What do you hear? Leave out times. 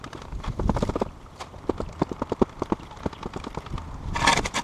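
Quick metallic clicks and knocks in uneven clusters from working a floor jack and jack stands on a concrete floor under a car, with a few low thuds.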